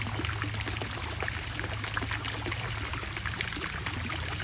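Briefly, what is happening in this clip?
Garden pond fountain and small waterfall splashing and trickling steadily into the pond, with a steady low hum underneath.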